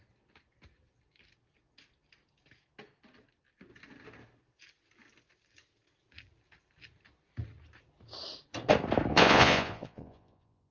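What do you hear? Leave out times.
Scattered light clicks and taps from parts and tools handled on a workbench.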